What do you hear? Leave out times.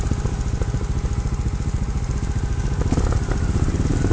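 Trials motorcycle engines running at low revs, the throttle opening and closing at intervals so the engine note rises and falls.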